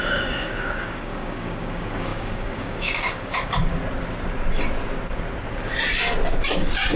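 Gaming chair creaking and clicking as a seated person shifts his weight: a few short sharp creaks around two and a half to three and a half seconds in with a low thump, then a denser run of them in the second half.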